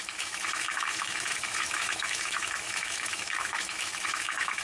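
Hot oil in a large pot sizzling and crackling steadily as potato croquettes deep-fry in it.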